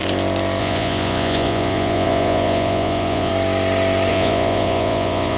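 Brush cutter (line trimmer) engine running at a steady speed, with a few faint clicks over it.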